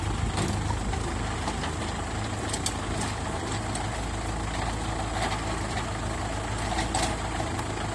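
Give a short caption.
Mini tractor engine running steadily while driving a post-hole digger auger into the soil.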